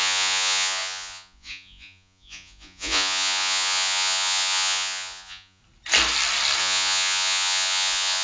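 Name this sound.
power ratchet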